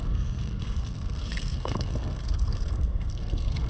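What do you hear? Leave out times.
Wind rumbling on the microphone and choppy water slapping the plastic hull of a pedal kayak under way.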